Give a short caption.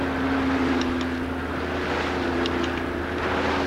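Motorboat engine running steadily, heard from on board, with a steady hum that wavers slightly in pitch. Wind and water rush past.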